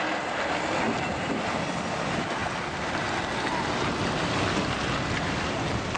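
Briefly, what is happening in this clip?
Volvo FH tractor unit pulling a loaded low-loader trailer drives past close by.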